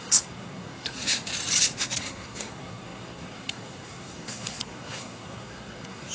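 Metal spatula clinking once against an enamel camp plate, then scraping across it in a few quick strokes for about a second as food is slid onto the plate, followed by a few faint ticks.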